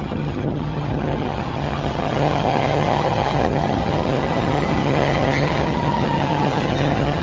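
Bombardier 5000-series rapid-transit train pulling into a station and slowing as its cars pass close by: a steady rail rumble that grows louder about one and a half seconds in, with a high whine over it.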